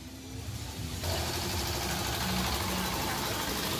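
Crowd voices over the low, steady running of a vehicle engine, with a hissing noise that jumps suddenly louder about a second in.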